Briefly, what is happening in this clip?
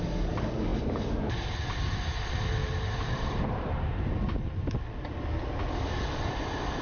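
Steady wind rush and road noise on a handlebar-mounted camera as a road bike rides through town traffic, with car and truck engines close by.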